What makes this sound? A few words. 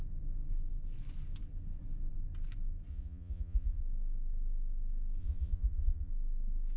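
van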